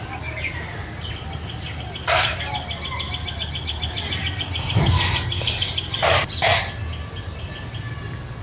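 Insects droning steadily at a high pitch, with a fast, evenly pulsed trill that starts about half a second in and stops about six and a half seconds in. A few short sharp knocks, the loudest about two seconds in.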